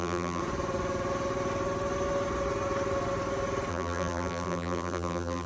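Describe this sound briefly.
Go-kart's small engine running at a steady speed, with rapid even pulsing and a steady whine throughout.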